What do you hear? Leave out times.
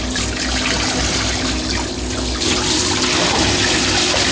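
Tap water running into a sink, with a few sharp knocks.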